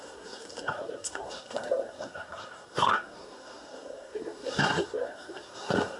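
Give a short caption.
Two small dogs play-fighting and mouthing at each other, with a few short, sharp vocal sounds.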